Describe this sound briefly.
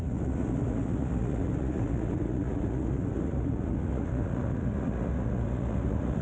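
Ducati Multistrada motorcycle on the move, its engine running steadily under heavy wind rush on the camera microphone.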